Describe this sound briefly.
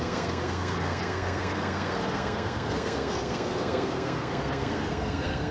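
Hong Kong double-decker tram running along street rails, with a steady rumble and clatter of wheels on track.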